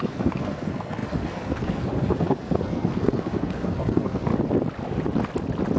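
Wind buffeting the microphone out on open, choppy sea: a dense, uneven low rumble with scattered crackles.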